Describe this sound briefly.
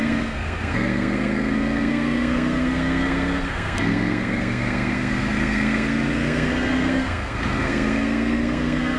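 Triumph Tiger 900's three-cylinder engine through a Scorpion aftermarket exhaust while riding: the engine note rises under throttle.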